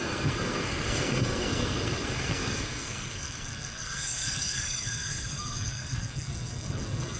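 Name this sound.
surf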